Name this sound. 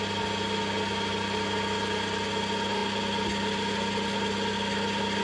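juicer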